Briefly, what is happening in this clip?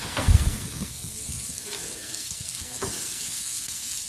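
Pork ribs sizzling steadily on a hot gas grill as they are turned with metal tongs, with a few light clacks of the tongs.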